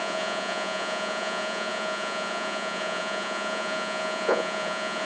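Steady hum and hiss with a few fixed whining tones, and one short knock about four seconds in.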